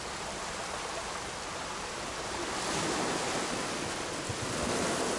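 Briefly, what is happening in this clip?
Small sea waves breaking and washing over a pebble beach.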